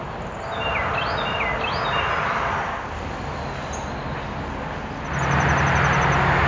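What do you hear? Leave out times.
Outdoor ambience of a steady, distant vehicle rumble.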